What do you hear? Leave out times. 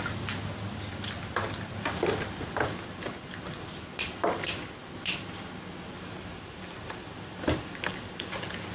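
Scattered light clicks, taps and scratches of kittens playing in a sisal cat tree and a hand playing with them.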